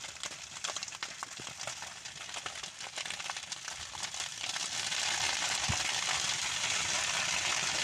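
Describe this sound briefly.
Dry grass and brush burning, with many sharp crackles and pops.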